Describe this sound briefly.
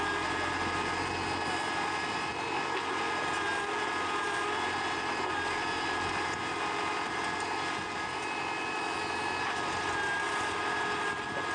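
TAFE tractor-mounted backhoe's diesel engine running steadily while the hydraulic boom digs, with a steady high whine over the engine note.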